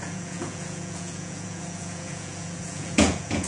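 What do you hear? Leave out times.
Gas stove burner running steadily under a pot of heating cooking oil.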